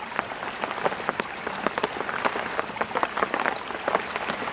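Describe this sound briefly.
Steady rain falling: a dense, even patter of countless small drops.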